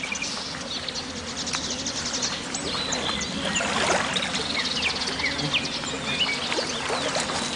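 Lakeshore ambience: many small birds chirping and twittering over a steady wash of water, with a few faint clicks.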